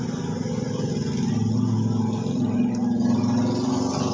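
Small engine running steadily, growing louder toward the middle and easing off near the end.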